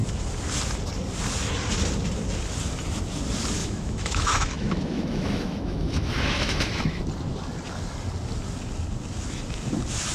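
Wind buffeting the microphone in a steady low rumble, with rustling as gear and a landing net are handled and a brief clatter about halfway through.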